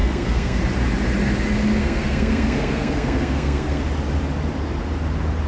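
Outdoor city-street ambience: a steady low rumble with a faint passing hum about a second in.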